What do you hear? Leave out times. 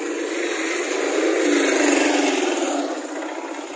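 A truck drives past on the road.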